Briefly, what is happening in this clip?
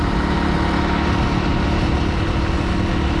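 Motorcycle engine running steadily at a constant cruising speed on the road, with rough wind noise on the microphone underneath.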